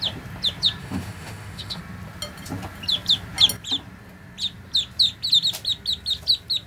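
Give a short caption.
Ducklings peeping.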